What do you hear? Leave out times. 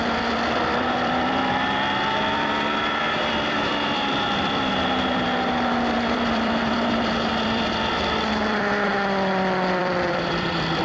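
Yamaha Fazer 1000's inline-four engine running hard on track, its pitch climbing and falling in long sweeps several times as the rider accelerates and rolls off for corners, over a steady rush of wind.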